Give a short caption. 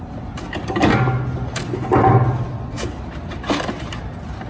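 A belt linisher's abrasive belt and roller mechanism being handled with the motor off, heard as scattered knocks, clicks and rubs as the cloth belt is loosened and slid off the machine.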